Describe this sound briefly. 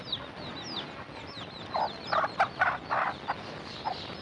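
Chicks peeping steadily in quick, high, falling chirps.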